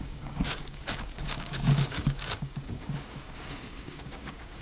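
A corgi nosing through a cardboard gift box: tissue paper rustling and crinkling, with light taps against the box, busiest in the first couple of seconds and then quieter.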